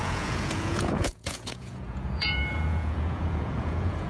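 Low rumble of road traffic, with a sharp knock about a second in and a short ringing metallic clink a little after.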